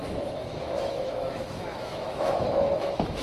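Bowling alley din: bowling balls rolling down the lanes in a steady rumble under background chatter. A single sharp thud comes a little over two and a half seconds in, as a bowling ball is released onto the lane.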